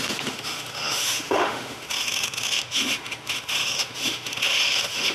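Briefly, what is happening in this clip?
Scissors cutting through a brown paper pattern and the cotton pillowcase fabric beneath it: a long run of short snips with brief pauses.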